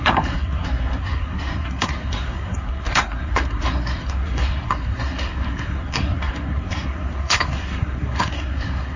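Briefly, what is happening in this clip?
Irregular sharp metallic knocks and taps of a hand hammer striking the steel joint of a pile, with a few louder strikes among many lighter ones, over the steady low hum of an idling engine.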